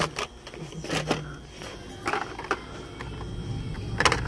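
Hot Wheels blister packs being handled and flipped through on a pegboard display: scattered clicks and crinkles of plastic bubbles and card backs knocking together, with a sharper click about a second and a quarter in and another near the end.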